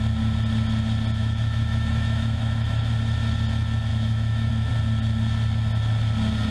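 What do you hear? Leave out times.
DAR Solo ultralight's engine and propeller droning steadily in flight, with wind rushing over the open cockpit.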